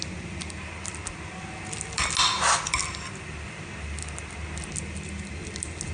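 A steel spoon clinks sharply a few times in quick succession against a glass bowl a little over two seconds in, amid faint taps and scrapes of the spoon spreading chicken filling on bread.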